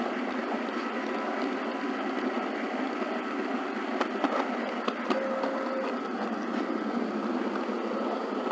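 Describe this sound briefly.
HO scale model train running along the track.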